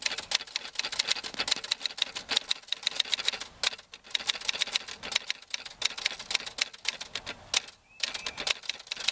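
Manual portable typewriter being typed on: a quick, uneven run of key strikes clacking against the platen, with a couple of short pauses.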